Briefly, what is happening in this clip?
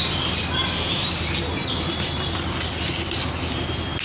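Small birds chirping steadily over a low hum, with scattered sharp clicks and scrapes from a potato being peeled against the curved iron blade of a bonti.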